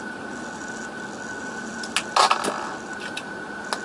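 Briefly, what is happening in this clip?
Scattered small clicks and taps of makeup packaging and brushes being handled.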